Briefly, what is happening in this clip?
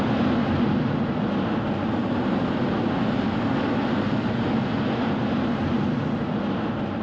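Airbus A350-900's Rolls-Royce Trent XWB turbofan engines at full power as the jet climbs away after takeoff.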